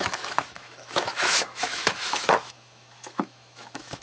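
Cardboard box and its packing being handled as the contents are pulled out: rustling and scraping, densest in the first half, then a few scattered light knocks and clicks.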